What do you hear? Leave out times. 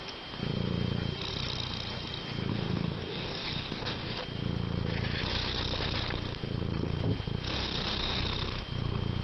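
Domestic tabby cat purring steadily while dozing, close to the microphone.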